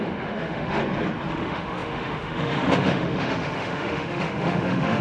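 Engine noise of a military jet flying overhead at an air show: a steady, noisy sound that grows louder about halfway through.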